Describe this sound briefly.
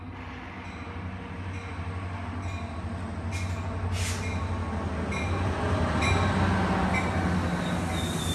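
Caltrain diesel locomotive and its bilevel gallery cars pulling in along the station platform.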